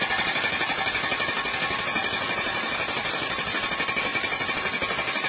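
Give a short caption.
Corded electric demolition hammer driving an Oz Post steel ground-spike post anchor into the soil. The rapid hammering runs steadily without a break.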